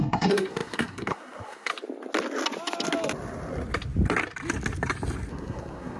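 Skateboard popping, landing and clattering on concrete during flatground trick attempts: a string of sharp wooden clacks and knocks, with wheels rolling between them.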